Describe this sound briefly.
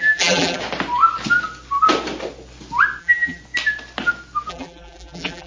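A man whistling a tune in short notes, over the sharp knocks of boot footsteps on a wooden floor.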